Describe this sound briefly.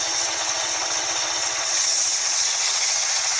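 Sawmill band saw running steadily.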